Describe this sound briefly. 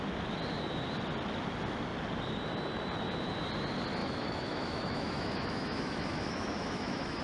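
Steady wind rush over an onboard camera on an RC flying wing, with the whine of its 2217 1300kv brushless motor and 9x6 pusher propeller slowly rising and falling in pitch.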